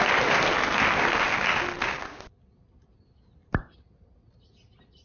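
A dense, crackling hiss fades over the first two seconds and cuts off abruptly. Then near silence, one sharp click, and a few faint bird chirps near the end.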